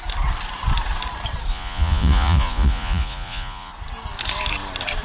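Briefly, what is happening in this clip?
A large flock of sandhill cranes calling, many overlapping calls throughout.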